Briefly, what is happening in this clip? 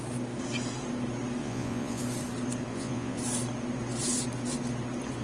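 Steady low electrical hum of a small room, with a faint high whine, broken by about five brief soft rustles and scrapes of hands handling resin pieces.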